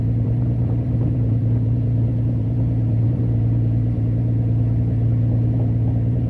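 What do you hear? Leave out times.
A boat's engine running steadily at one speed, a constant low drone that does not change, over the wash of water.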